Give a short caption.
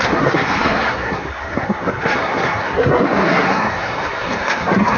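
Water splashing and sloshing as African elephants wade and swim through a river, mixed with wind and reeds rustling against the microphone, with a few sharp knocks.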